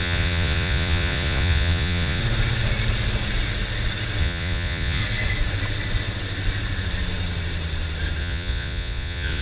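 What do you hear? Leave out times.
Quad bike (ATV) engine running steadily under way, with wind buffeting the microphone.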